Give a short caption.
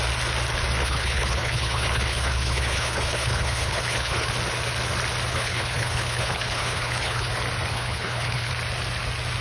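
Floating lake fountain's jet falling back onto the water, a steady rain-like hiss of spray on the surface, over a steady low hum.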